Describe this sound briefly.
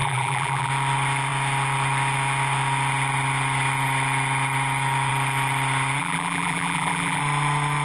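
Electric motor and propeller of a foam RC plane, heard from on board: a steady hum with a ladder of overtones, over a constant hiss. Its pitch steps up and back down as the throttle changes.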